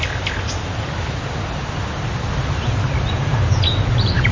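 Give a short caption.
Birds singing in scattered chirps and short trills of quickly repeated notes, over a steady rustle of leaves in the wind.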